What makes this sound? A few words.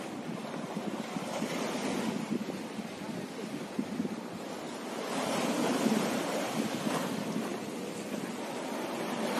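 sea waves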